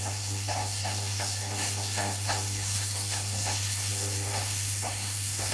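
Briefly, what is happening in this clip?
Firm tofu sizzling as it fries in a pan, stirred and turned with a silicone spatula in many short scraping strokes.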